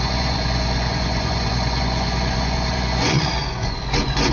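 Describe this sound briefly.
12-valve Cummins 5.9 L inline-six diesel running through a straight exhaust stack, idling.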